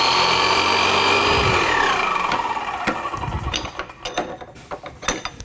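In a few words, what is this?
hydraulic pump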